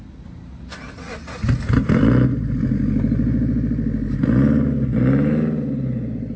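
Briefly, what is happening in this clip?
Sports car engine idling and revving in blips.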